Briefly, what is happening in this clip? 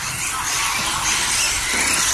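1:10 scale electric RC rally cars driving over a hard sport-court surface: a steady hiss of tyres rubbing and scrubbing.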